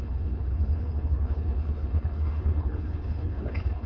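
Steady low hum inside a Schindler passenger lift car as it travels, with a faint click near the end.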